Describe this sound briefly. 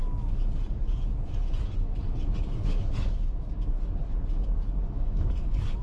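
Steady low rumble of a motorhome's engine and tyres heard inside the cab while driving, with scattered clicks and rattles.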